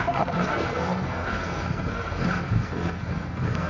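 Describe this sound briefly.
Hand-cranked metal meat grinder turning steadily, its auger crushing soft persimmon fruit through the cutting plate with a wet, scraping churn.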